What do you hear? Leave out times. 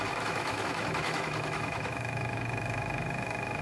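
Small bench milling machine running steadily while its cutter cuts valve recesses into the crown of a 54 mm Kawasaki KC piston.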